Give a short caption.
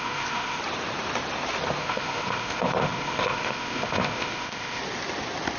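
Small plastic clicks and taps as a capsule-toy figure's earphone-jack plug is handled and pushed into a device's headphone socket.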